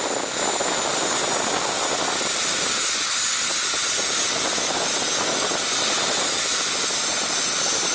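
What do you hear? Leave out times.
DeWalt angle grinder starting up and running at full speed, its disc grinding the heads of screws down flat on a door panel.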